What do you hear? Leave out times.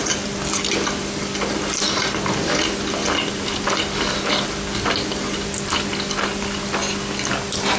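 Close-miked mouth chewing a large mouthful of dessert pizza, with soft wet smacks and clicks coming irregularly throughout.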